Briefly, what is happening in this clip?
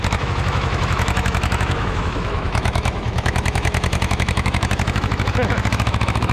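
Farm tractor engine running steadily under way, heard close from the driver's seat.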